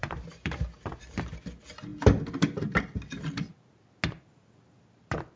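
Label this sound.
cardboard box handling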